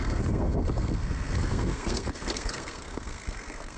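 Wind buffeting a bike-mounted camera's microphone as a mountain bike rolls along a dirt trail, with tyre and drivetrain noise underneath. A few short knocks and rattles come about two seconds in as the bike goes over bumps.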